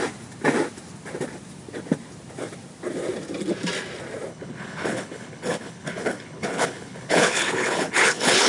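Footsteps crunching through snow, faint and spaced at first, then louder and closer near the end, mixed with rustling and crinkling as empty plastic bottles are carried.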